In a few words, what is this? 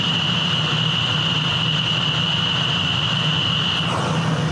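boiler burner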